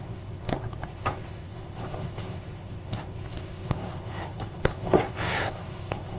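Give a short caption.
Knife work on a wooden board: irregular rubbing and scraping strokes.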